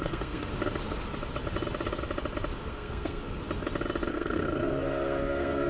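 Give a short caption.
Kawasaki Ninja RR sport bike's engine heard from the rider's seat on the move, its note climbing slowly in pitch between several brief breaks, as the throttle is worked through the gears. There is a steady rush of wind and road noise underneath.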